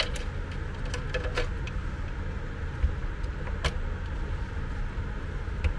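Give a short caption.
Irregular sharp plastic clicks and knocks as a switch is worked into the plastic housing of a suction aspirator.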